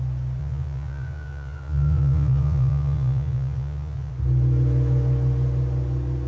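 A large, deep-toned gong struck three times, about two and a half seconds apart, each stroke ringing on and dying away slowly. It marks the elevation of the chalice at the consecration of the Mass.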